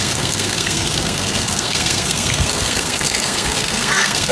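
Steady trickle and pour of running water in a gold and gemstone panning trough.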